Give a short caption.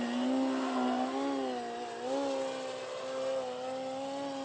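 Brushless electric motor and 12x6 APC propeller of an Extreme Flight 48" MXS RC aerobatic plane, a whine whose pitch rises and falls with the throttle. It is fainter while the plane flies at a distance.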